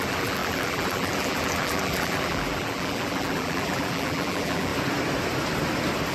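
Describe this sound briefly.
Steady heavy rain falling, an even hiss of drops on wet ground.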